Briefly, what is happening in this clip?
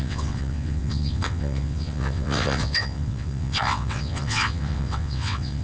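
A steady low hum made of several even low tones, with scattered small clicks and ticks over it.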